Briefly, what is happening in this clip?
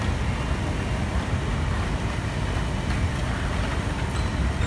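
Steady low rumble of a busy railway and tram station hall, with a tram standing at the platform rather than moving.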